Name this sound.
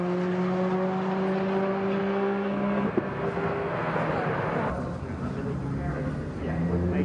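car engine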